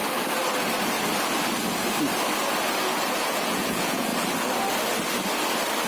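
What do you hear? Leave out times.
Heavy rain pouring down in a windstorm: a steady, loud rushing hiss.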